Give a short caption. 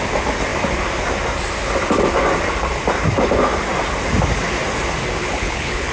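Renfe Tren Hotel passenger train passing at speed.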